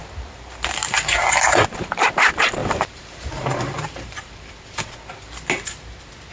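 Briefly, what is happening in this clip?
Clear plastic photocard sleeves and binder pockets crinkling and clicking as cards are handled and slid into them.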